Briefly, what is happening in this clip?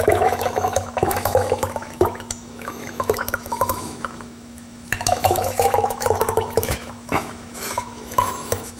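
Thick melted petroleum-jelly lure poured slowly from a small saucepan into glass jars, dripping and scraped along with a stick, with light taps against the glass. It comes in two spells.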